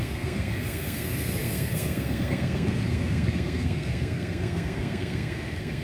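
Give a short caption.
Container wagons of a long freight train rolling past: a steady rumble of steel wheels on the rails, with occasional short clicks.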